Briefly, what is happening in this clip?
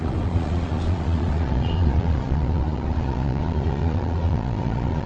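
Steady low rumble of a busy street-side stall, road traffic together with gas burners under woks of frying oil.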